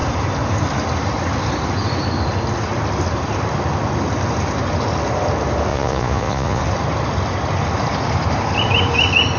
No. 1 Henley Cottage, Acton Scott, Shropshire, UK - Birds, Wind and Chores, recorded from the casement window
This is a recording made from the casement windows of an old Victorian cottage in which I was staying in order to record the sounds of the domestic interior of a period property. It was quite cold and dark and I was ill when I was there. But when I was organising my things for the final night of my stay, I noticed the amazing bird sounds from the window of the bedroom on the very top floor. It was an incredible sound - the starlings passing, the wind howling, even the blurry and annoying sounds of the traffic and planes on nearby roads... I wanted to record it. There is a lot of wind in the recording and I could have had the levels a little higher to get a better noise/signal ratio, but the starlings passing over at around 5-6 minutes in are amazing. You can hear me going out to the coal bunker as well, and filling the enamel water jug. Recorded with FOSTEX FR-2LE using Naiant X-X omni-directionals.